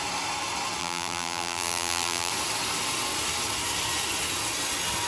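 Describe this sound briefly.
Vertical band saw cutting lengthwise through a teak log: a steady, continuous noise of the running blade sawing through the wood.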